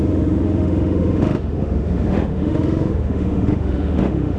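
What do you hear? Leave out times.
Yamaha Raptor 700 quad's single-cylinder four-stroke engine running at a slow ride, the pitch rising and falling with the throttle several times. Short clatters and knocks over it as the quad rolls along a gravel road.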